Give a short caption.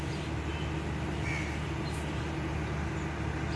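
Pakistan Railways diesel locomotive horn sounding a chord.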